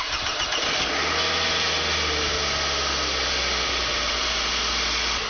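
2005 Scion tC's 2.4-litre four-cylinder engine cranking, catching about half a second in and settling into a steady idle. It starts only after the starter motor was struck with a hammer, the sign of a worn, sticking starter that needs replacing.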